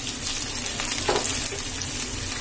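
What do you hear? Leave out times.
Masala-coated fish slices shallow-frying in oil on a flat tawa griddle: a steady sizzle with scattered crackling spits of hot oil.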